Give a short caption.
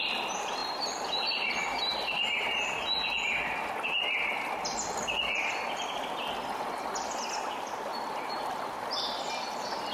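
Recorded birdsong ambience: many short chirps and tweets over a steady hiss.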